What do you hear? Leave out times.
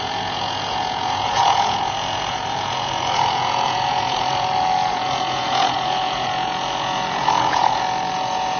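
Small electric pump on a flat ceramic membrane test rig running with a steady hum.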